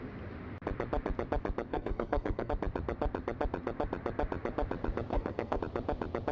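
Rapid, even pulsing at about eight pulses a second, cutting in abruptly about half a second in over a low rumbling noise: the opening sound of an album track.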